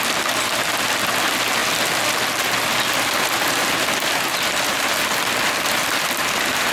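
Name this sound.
rain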